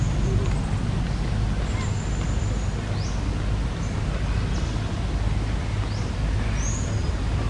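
Outdoor forest ambience: a steady low rumble with about eight short, high chirps from birds scattered through it.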